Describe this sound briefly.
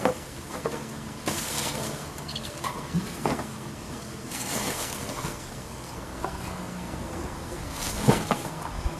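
Dry wood shavings being poured and spread by hand over a beehive's feeder tray, rustling and pattering in a few short bursts with some light knocks, over a faint steady low hum.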